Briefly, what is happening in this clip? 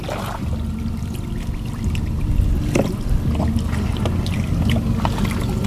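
Shallow muddy water sloshing and trickling, with scattered small splashes and knocks over a steady low rumble.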